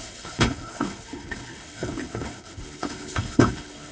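Spatula stirring and scraping green peas and corn in a frying pan while they sizzle, with scattered sharp knocks of the spatula on the pan, the loudest about half a second in and near the end.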